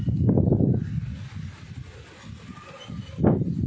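Gusty wind buffeting a phone microphone in rumbling surges, dropping to a lull after about a second and surging back suddenly near the end.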